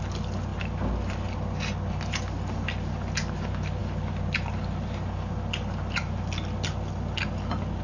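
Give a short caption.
Close-miked eating: crisp bites into breaded fried chicken fillet and chewing, heard as many short sharp crackles scattered through, over a steady low hum.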